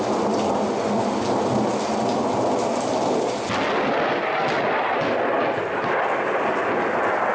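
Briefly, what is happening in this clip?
Thunderstorm: rain falling steadily on surfaces, with thunder.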